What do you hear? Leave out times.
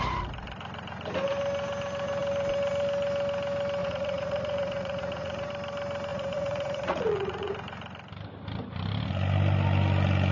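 Tractor engine running steadily, with a few abrupt breaks where the sound changes suddenly.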